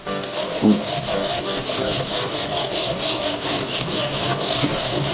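Geared DC motors of a two-wheeled self-balancing robot whirring back and forth in a steady sawing rhythm, reversing about five times a second as the robot oscillates: the proportional (P) gain is set too high. A short, louder sound comes about half a second in.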